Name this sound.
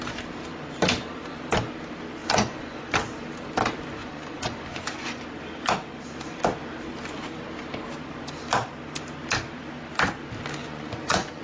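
slime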